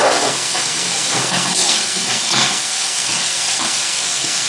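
Onions and garlic frying gently in olive oil in a frying pan, a steady sizzle, broken by a few sharp clinks and knocks of pans or utensils in the first half.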